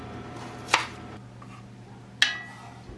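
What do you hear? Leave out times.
Large kitchen knife chopping peeled taro root on a wooden cutting board: sharp knocks of the blade striking the board.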